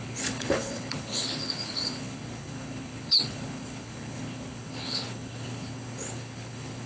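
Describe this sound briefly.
Pet finches, orange-cheeked waxbills and a society finch, calling in a cage: four sharp, short chirps stand out, with fainter high twittering between them. A steady low hum runs underneath.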